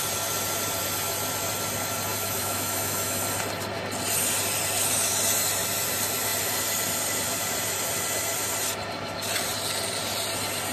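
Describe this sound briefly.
Metal lathe running with a steady hum while its cutting tool faces the muzzle of a Snider-Enfield rifle barrel flat.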